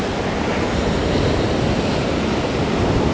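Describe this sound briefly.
Lake Superior waves washing against the rocky shore, mixed with wind buffeting the microphone.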